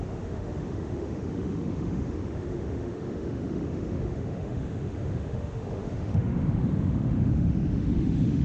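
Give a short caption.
Ocean surf breaking, mixed with wind buffeting the microphone.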